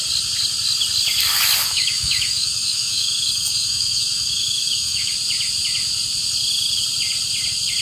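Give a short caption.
Insects chirping in the grass.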